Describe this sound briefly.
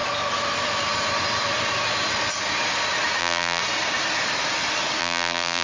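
Freight train cars rolling past close by at speed: a steady roar of steel wheels on the rails.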